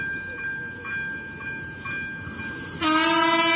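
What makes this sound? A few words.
train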